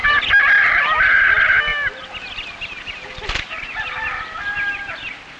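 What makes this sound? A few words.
rooster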